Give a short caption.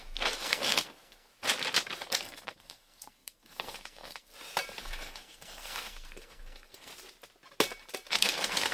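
Bursts of loud rustling and crackling of fabric as a camouflage sleeping bag and tent gear are handled and packed.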